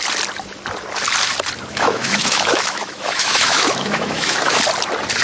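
Footsteps sloshing and splashing through shallow muddy water, a string of uneven steps.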